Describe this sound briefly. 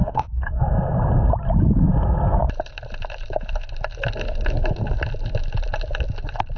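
Muffled underwater noise picked up by an action camera in its waterproof housing while freediving: water rushing and sloshing past the housing in repeated low surges.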